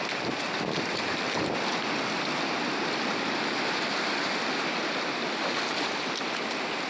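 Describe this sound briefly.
Ocean surf breaking and washing up the beach: a steady wash of noise.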